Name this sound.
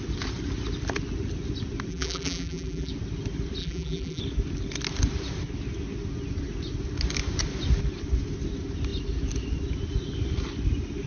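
grass rustling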